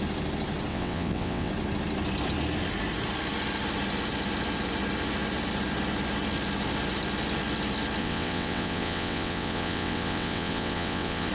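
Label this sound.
excavator engine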